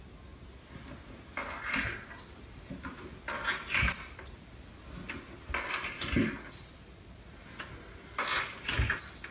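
A cat's body sliding and bumping down wooden stairs. The sound is faint and comes in four bursts of scuffs and soft thumps, about every two and a half seconds, each with a short high squeak.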